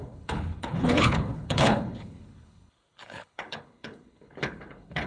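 Steel shipping container door swung shut, landing with a loud metal clang about one and a half seconds in that rings out for about a second. After a short pause come light metallic clicks and taps at the stainless steel lock box as a padlock is fitted into it.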